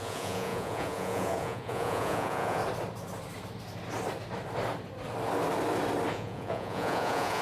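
Running noise of a moving passenger train heard from inside the coach: a steady sound of wheels on rails that grows louder near the end.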